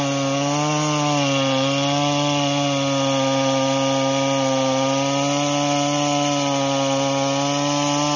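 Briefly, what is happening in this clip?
Stihl MS 170 two-stroke chainsaw running at full throttle as it cuts through a log.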